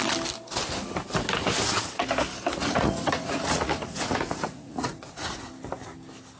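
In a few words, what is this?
paper bag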